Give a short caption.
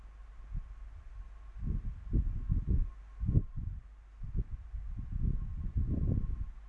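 Muffled, distant voice heard only as irregular low rumbles, over a steady electrical hum with a thin high tone.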